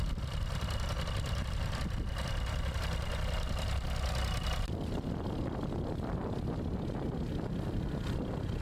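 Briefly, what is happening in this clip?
Vintage tractor engine running steadily as it pulls a plough, under heavy wind rumble on the microphone.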